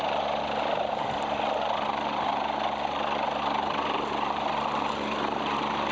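Helicopter running steadily: a constant rush of rotor and engine noise with a steady low hum underneath, unchanging throughout.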